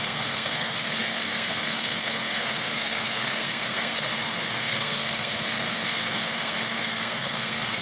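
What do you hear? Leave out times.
Small backyard pond waterfall spilling over a stone ledge into the pool: a steady hiss of falling, splashing water, with a faint steady low hum underneath.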